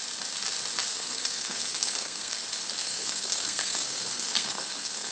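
Marinated chicken breast sizzling as it fries in a pan: a steady hiss with a few scattered crackles.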